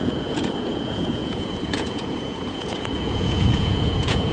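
A landed helicopter's turbine running, with a steady high whine over a low rumble. A few light clicks and rattles from a wheeled ambulance stretcher come through, the last one near the end.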